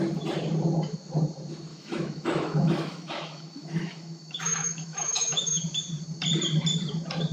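Whiteboard marker squeaking and scratching on a whiteboard as a zigzag line is drawn in short, quick strokes, with high-pitched squeals in the second half.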